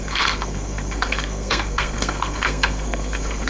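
Computer keyboard being typed on: irregular key clicks, a few per second, over a faint steady hum.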